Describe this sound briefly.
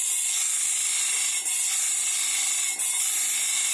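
Electric bench grinder's abrasive wheel grinding the steel teeth of a sawmill band saw blade to sharpen them.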